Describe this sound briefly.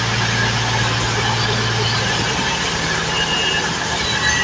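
Class 220 Voyager diesel multiple unit's underfloor diesel engines running as the train pulls slowly into the platform, a steady low drone.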